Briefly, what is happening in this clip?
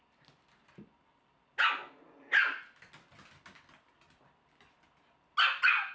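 Small dogs barking in play.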